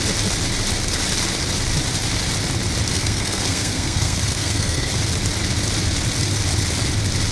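Car driving through heavy rain, heard from inside the cabin: a steady low engine and tyre rumble under the constant hiss of rain on the car and the wet road.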